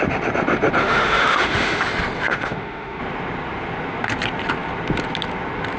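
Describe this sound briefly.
Oil pastel scribbling on paper in quick back-and-forth strokes, a dense scratchy rasp with brief pauses and a few sharp taps.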